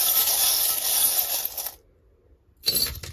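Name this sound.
charms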